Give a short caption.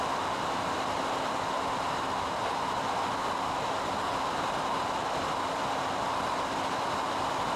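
Steady rushing hiss with a faint steady hum underneath: the in-flight audio of a SkyHunter FPV plane, wind over the airframe and its electric motor held at a constant cruise throttle.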